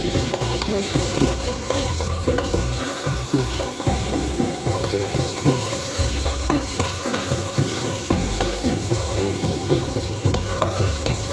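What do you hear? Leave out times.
Chopped chili and shallot sizzling in hot oil in a wok, stirred with a metal spatula that scrapes and taps the pan.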